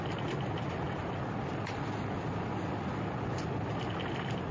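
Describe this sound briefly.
Sewing machine running steadily, stitching around cut-work embroidery on a blouse, with scattered sharp clicks.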